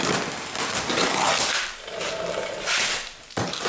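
A paper-wrapped cardboard shipping box being cut and torn open: wrapping paper and tape ripping and cardboard rustling and scraping, with two sharp knocks near the end.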